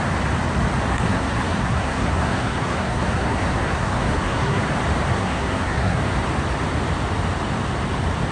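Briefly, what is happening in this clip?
Steady rush of a rocky rainforest stream, water running over and between boulders, with a few faint knocks along the way.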